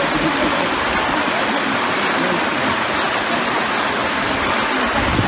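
Shallow river running over rocks and small rapids: a steady rush of water.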